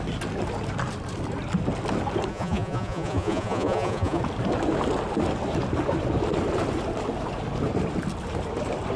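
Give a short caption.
Lake water lapping and splashing close by: a steady wash with irregular small slaps.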